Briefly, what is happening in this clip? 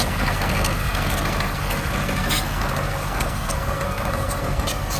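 Heavy diesel earthmoving engine running steadily under work.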